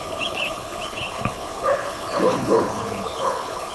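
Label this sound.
birds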